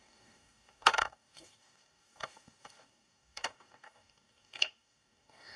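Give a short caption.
Hard plastic toy figurines and playset pieces clicking and knocking together as they are handled.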